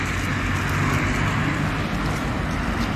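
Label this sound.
car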